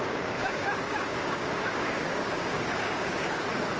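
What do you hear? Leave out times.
Whitewater rapid on the Chattooga River: a steady, loud rush of water pouring over a rock drop into a foaming hole.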